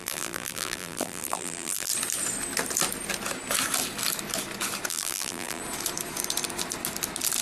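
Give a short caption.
Baseball card packs being torn open and the cards handled: wrappers crinkling and tearing.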